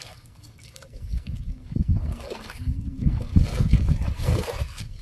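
Shallow water splashing and trickling as a person wades and handles a cast net, quiet at first and busier from about two seconds in.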